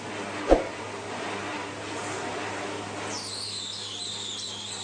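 Workshop lathe humming steadily, with a single loud clank about half a second in as a large aluminium pot is fitted onto it. From a little past halfway, a high wavering screech as the hand-held cutting tool bites into the spinning pot and throws off shavings.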